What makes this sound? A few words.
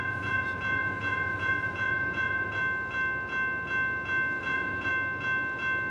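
crossing bell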